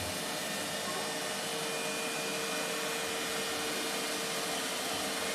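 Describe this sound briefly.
Steady rushing noise of a small motor-driven air-moving appliance.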